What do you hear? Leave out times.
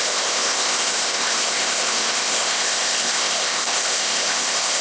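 Kubota ER470 combine harvester running while harvesting rice: a steady, loud mechanical din of engine and threshing machinery that holds constant throughout.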